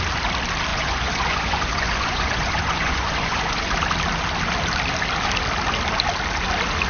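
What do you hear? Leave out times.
Shallow brook running over a bed of rounded pebbles close to the microphone: a steady babble of rippling, trickling water with fine little splashes throughout.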